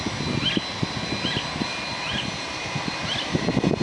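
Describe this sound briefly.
Steady high whine from the parked Jetstar Airbus A320's auxiliary power unit, with an irregular low rumble underneath.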